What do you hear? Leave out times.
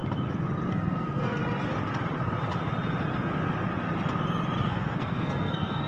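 Dense road traffic crawling in a jam.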